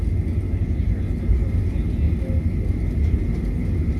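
Cabin noise of a Boeing 737-900ER taxiing: a steady low rumble from its CFM56-7B engines at taxi power and the rolling airframe, with a faint steady high tone over it.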